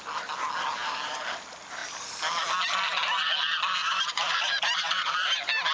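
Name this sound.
goose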